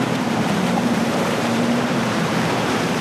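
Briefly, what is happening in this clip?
Outboard engines of center-console boats running at speed, a steady drone over the loud hiss of spray and wake.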